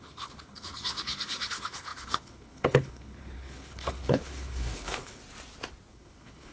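Glue being rubbed quickly back and forth over paper, a run of short scratchy strokes. A few separate knocks and taps follow, from about two and a half seconds in.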